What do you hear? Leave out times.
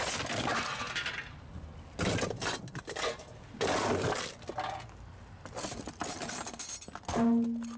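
Objects being crushed under a slowly rolling car tyre: a string of loud cracking, crunching and crumpling bursts as plastic and thin galvanized steel give way, with metallic clinks.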